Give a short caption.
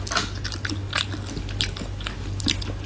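A person chewing crunchy food close to the microphone: a handful of faint, separate crunches over a low steady hum.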